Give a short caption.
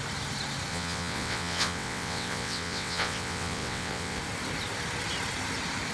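Caterpillar hydraulic excavator's diesel engine running steadily as it demolishes mudbrick buildings, with a few sharp knocks scattered through.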